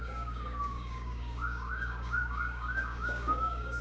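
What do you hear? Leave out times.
Emergency vehicle siren.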